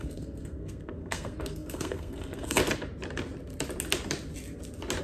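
A sealed plastic snack pouch crinkling and crackling as it is pulled and twisted by hand: a run of irregular crinkles starting about a second in. The bag is hard to open and resists tearing.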